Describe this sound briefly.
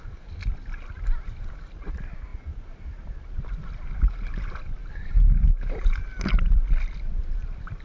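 Shallow seawater sloshing and splashing against a camera held at the water surface, with irregular sharp slaps and knocks.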